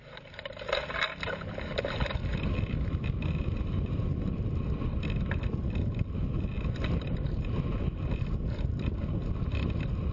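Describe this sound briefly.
Wind buffeting the glider-mounted camera's microphone in a strong crosswind as the hang glider is towed up and climbs.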